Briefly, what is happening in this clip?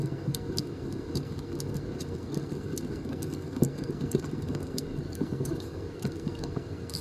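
Hand screwdriver driving the screws of a patient lift's plastic control-box housing.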